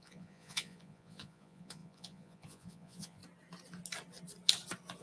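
Soft scattered clicks and taps of a cardboard postcard box and paper insert being handled and fitted into a slipcase, over a faint steady hum. A man's drawn-out voice starts right at the end.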